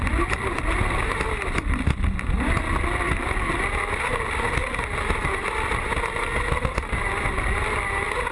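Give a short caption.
Carcross buggy's motorcycle-derived engine heard onboard at racing speed, its revs rising and falling again and again through gear changes and corners, over a steady rushing noise.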